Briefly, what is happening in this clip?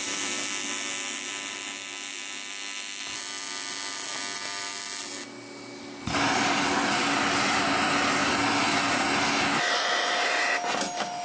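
TIG welder arc buzzing and hissing while fittings are welded onto a cast aluminium water pump.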